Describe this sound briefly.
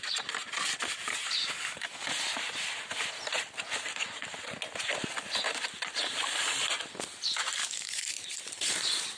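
Cardboard product box being opened and handled: a string of scattered clicks, scrapes and rustles as the flaps are pulled open and the inner tray slid out.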